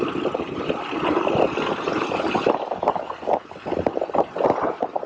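Wind buffeting the microphone on a moving scooter, an uneven rushing noise over the scooter's running and road noise.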